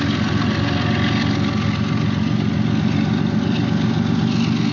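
Diesel-electric freight locomotive on the tail of a train running steadily as it passes close by: an even, deep engine drone over the noise of the moving train.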